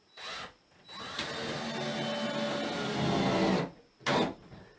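Power drill driving a screw to fasten a vinyl window into its opening: a short burst, then about three seconds of steady running, then another brief burst.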